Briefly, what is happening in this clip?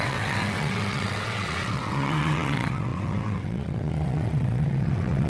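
Several motorcycle and quad-bike engines running close by in a group ride, loud and continuous, with the revs rising and falling.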